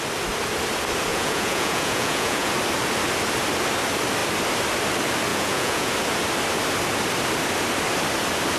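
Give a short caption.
Steady noise of fast, turbulent creek water churning below a dam, the flow muddy and high after rain.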